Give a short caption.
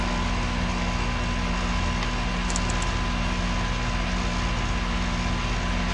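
A 13-year-old central air-conditioner outdoor condensing unit running, its compressor and condenser fan motor giving a steady hum and rush.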